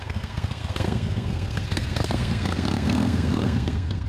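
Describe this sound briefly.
Harley-Davidson Sportster Iron 883's air-cooled 883 cc V-twin running loud through an open Jekill & Hyde flap exhaust.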